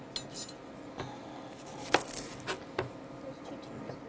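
Kitchen utensils clinking and knocking: a knife and metal tools tapping on a cutting board and pot, about six short sharp clicks at irregular spacing, the loudest a little past two seconds in, over a faint steady hum.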